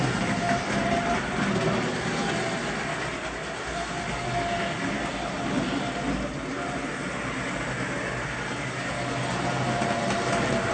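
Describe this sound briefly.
Model railway locomotives running on their track: a steady mechanical rumble of small electric motors and wheels on the rails, with a faint thin whine that comes and goes.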